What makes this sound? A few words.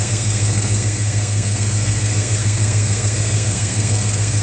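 truck engine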